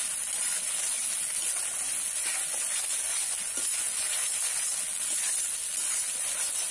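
Spice paste and grated coconut sizzling steadily in hot oil in an aluminium kadai, stirred with a spatula that scrapes the pan now and then. The paste is being fried down until the oil separates from it.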